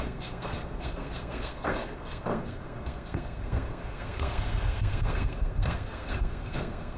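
Sashimi knife and a yellowtail fillet being worked on a plastic cutting board: a soft scraping of the blade with scattered light clicks and taps, a handful spread over several seconds.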